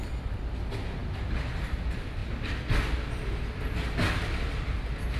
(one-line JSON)
{"title": "Taoyuan, Taiwan - Construction noise", "date": "2013-09-11 11:37:00", "description": "Construction noise, Zoom H4n+ Soundman OKM II", "latitude": "24.99", "longitude": "121.31", "altitude": "99", "timezone": "Asia/Taipei"}